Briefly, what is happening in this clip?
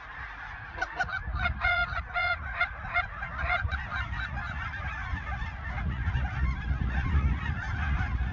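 A large flock of snow geese calling overhead: a dense, continuous chorus of honks.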